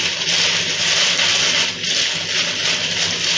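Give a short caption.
Soft, irregular rustling and scraping of plastic-gloved hands rubbing toner through wet hair, over a faint steady low hum.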